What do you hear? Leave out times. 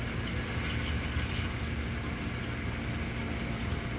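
Reef aquarium equipment running: a steady hum of pumps under an even rush of circulating water. A few short sounds stand out.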